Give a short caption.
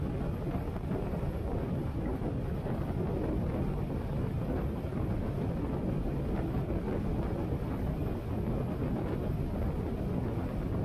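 Steady wind rushing over a helmet-mounted microphone at riding speed, with a Harley-Davidson Sportster 883's V-twin engine running underneath.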